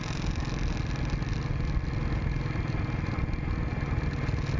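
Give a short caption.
Motorcycle engine running steadily while riding along, mixed with a continuous rush of wind and road noise.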